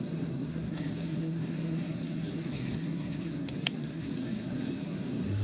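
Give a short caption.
Scattered light clicks and scrapes of small metal hand tools working on an iPhone X's glass back, over a steady low hum.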